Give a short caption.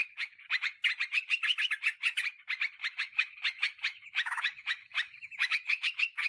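Yellow-vented bulbul calling.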